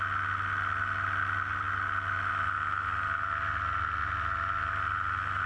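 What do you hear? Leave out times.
Paramotor engine and propeller running at a steady throttle in flight: an even, unchanging drone with a strong high hum over a low rumble.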